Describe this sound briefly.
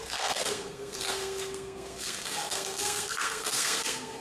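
Plastic wrapping crinkling and tearing in a series of rustling bursts as it is pulled off an air rifle.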